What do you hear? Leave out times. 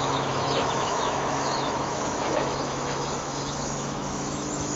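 Steady outdoor insect chorus of chirping and buzzing over a low, steady hum.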